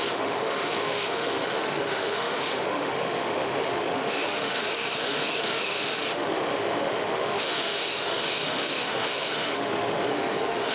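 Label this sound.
airbrush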